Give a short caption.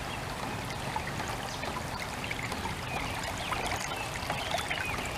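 Birds calling and chirping, many short calls scattered throughout, over a steady low rumble of water and wind.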